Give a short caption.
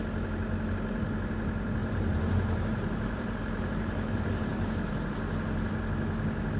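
2001 Dodge Ram 1500's 5.2-litre V8 running as the pickup drives slowly around.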